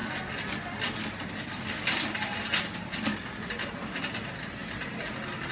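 Store-aisle ambience while walking: a steady low rumble with a few scattered knocks and clicks, and faint voices in the background.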